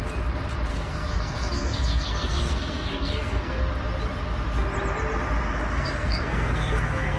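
Outdoor ambience: a steady low rumble with faint bird chirps scattered through it and a short trill about two seconds in.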